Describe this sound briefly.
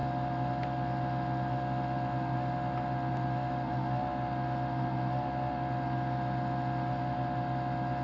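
A 32-line mechanical television's scanning motor running at constant speed: a steady drone made of several held tones, one low and one higher and slightly wavering.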